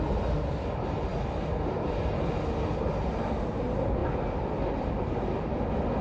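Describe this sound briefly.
MTR C-stock train running at speed, heard from inside the passenger car as a steady rumble of wheels on track and running gear.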